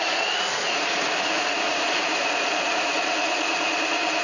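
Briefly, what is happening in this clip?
Milwaukee M18 drain snake running, its drum spinning a 7/8-inch cable down a sewage-backed floor drain. The motor whine is steady.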